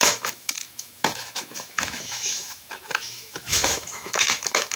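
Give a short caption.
Doll box packaging being opened by hand: cardboard and plastic tearing and crinkling in repeated irregular bursts, with sharp crackles and clicks between short pauses.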